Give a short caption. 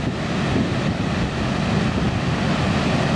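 Heavy Atlantic breakers crashing on rocks and beach in a continuous deep rush of surf, with strong wind buffeting the microphone.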